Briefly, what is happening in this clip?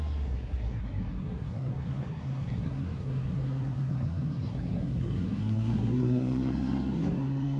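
Small turbocharged three-cylinder engines of Suzuki Cappuccino kei roadsters running as the cars creep past at low speed.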